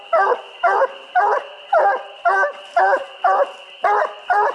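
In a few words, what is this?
dog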